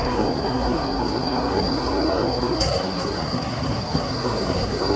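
Steady rumble and hiss of a moving cable car gondola heard from inside the cabin, with a thin high steady whine running through it and a couple of faint ticks.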